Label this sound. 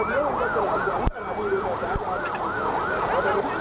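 siren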